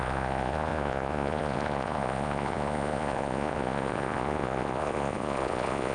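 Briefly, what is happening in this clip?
Eurocopter EC135 twin-turbine helicopter approaching and descending to land.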